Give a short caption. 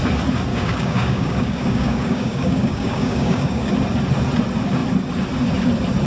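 Narrow-gauge steam train under way, heard from aboard: the steady low rumble of the running train and its wheels on the rails.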